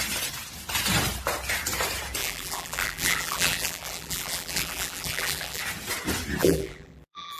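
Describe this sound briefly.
Dog and cat scuffling on a hard tile floor: a rough, crackly clatter full of sharp clicks.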